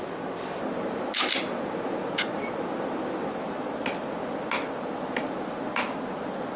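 Camera shutter firing with a sharp double click about a second in, then four lighter single clicks evenly spaced about two-thirds of a second apart, as frames are captured for a stop-motion shoot.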